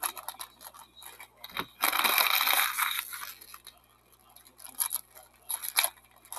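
Foil baseball card pack wrappers crinkling in the hands and being torn open, with one long rip about one and a half seconds in and scattered crinkles and snaps after it.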